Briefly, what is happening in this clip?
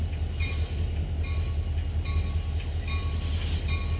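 Amtrak passenger train rolling into the station behind cab car 90251.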